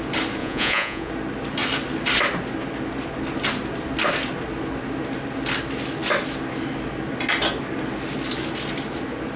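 Sharp kitchen knife slicing through a dense head of cabbage into thick strips: about ten short, sharp knocks at an uneven pace, often in pairs.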